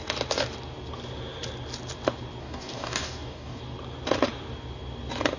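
Filleting knife scraping and ticking against the rib bones of a large red sea bream as the fillet is cut slowly off the frame: a handful of light, scattered clicks over a steady low hum.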